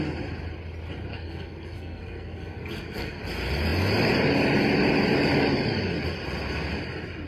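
Dump truck's diesel engine running, revving up for about two seconds about three and a half seconds in, then easing back while the tipper bed is raised.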